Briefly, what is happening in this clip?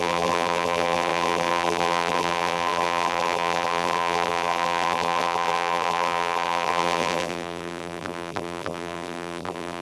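Arpeco label rewinding machine running at speed 100.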